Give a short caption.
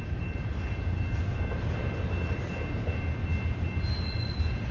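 Double-stack intermodal freight train rolling past: a steady rumble of steel wheels on rail, with thin, high, steady wheel squeal over it and a few sharp clanks along the way.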